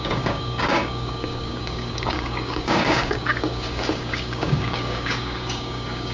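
Scattered small clicks and taps of someone eating sashimi with chopsticks, the loudest a sharp click about three seconds in, over a faint steady hum.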